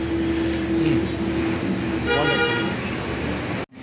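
Street traffic with a steady drone, and a vehicle horn tooting briefly about two seconds in. The sound cuts off suddenly just before the end.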